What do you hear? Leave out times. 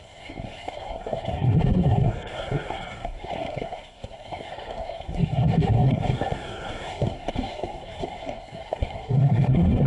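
Underwater recording of a diver breathing through a scuba regulator.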